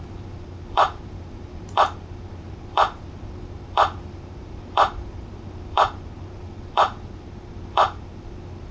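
A clock ticking steadily, one sharp tick a second.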